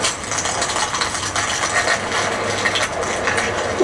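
Close-miked eating sounds in ASMR style: chewing with a rapid, irregular run of small clicks and crackles.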